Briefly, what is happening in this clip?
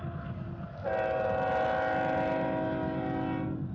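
BNSF diesel freight locomotives approaching, their multi-note air horn sounding long, long, short, long, the standard grade-crossing signal, over a steady engine rumble.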